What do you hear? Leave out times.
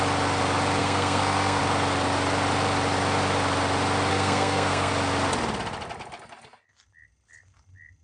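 John Deere JA62 mower's 6.5 HP Briggs & Stratton single-cylinder engine running steadily with its valve clearances freshly set.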